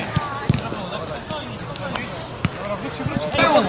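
A football on artificial turf thudding as it is kicked, four separate thuds spread unevenly over a few seconds. Players shout briefly, at the start and again near the end.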